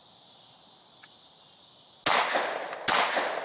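FN P90 firing 5.7×28mm rounds on full auto. The fire starts abruptly about two seconds in: two loud reports less than a second apart, each trailing off. Before them there is only a steady hiss of insects.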